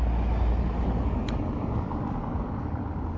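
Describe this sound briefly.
Motor traffic on a city street.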